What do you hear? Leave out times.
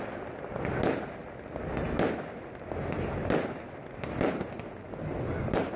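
Aerial fireworks bursting.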